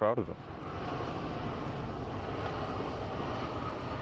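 Twin-engine jet airliner on landing approach, gear down, its engines making a steady, even rushing noise that begins about half a second in.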